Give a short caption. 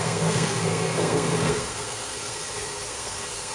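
Steady hum and hiss of an automatic semiconductor wet-bench cleaning machine running while its transfer robot arm moves a wafer cassette into a process tank.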